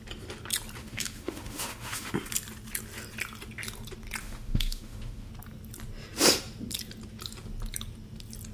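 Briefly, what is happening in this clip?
Close-up eating sounds of deep-fried puri with spiced potato curry being bitten and chewed: wet mouth clicks and crunches throughout.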